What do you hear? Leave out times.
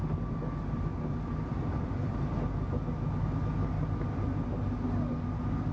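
Alstom NS-16 metro train heard from the driver's cab while running, with a steady low rumble and a high whine from the traction drive.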